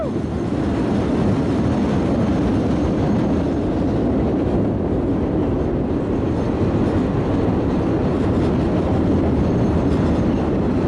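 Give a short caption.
Diesel-hauled train of passenger cars rolling across a steel truss bridge: a loud, steady noise of wheels and cars on the bridge.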